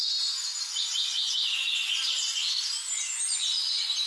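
Birds chirping and singing, a steady run of high-pitched twitters and trills.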